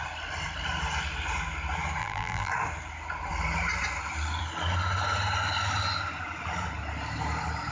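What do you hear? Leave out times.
Diesel engines of dump trucks and a bulldozer running at an earth dump, a steady low rumble.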